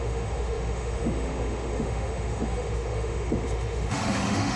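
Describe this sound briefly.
Handheld electric heat gun running steadily, its fan and element blowing hot air onto a vinyl decal to soften the adhesive for scraping.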